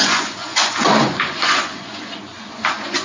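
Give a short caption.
Scattered knocks and clatters.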